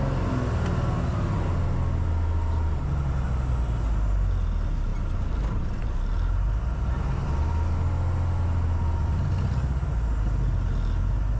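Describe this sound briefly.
Loaded truck's diesel engine running at low speed, heard from inside the cab as the truck creeps through a tight turn: a steady low drone that swells a little now and then.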